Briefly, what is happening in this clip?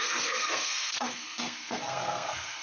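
Pork, tomato and shrimp paste sautéing in a wok: steady sizzling, with a metal spatula scraping and clinking against the pan as the mix is stirred.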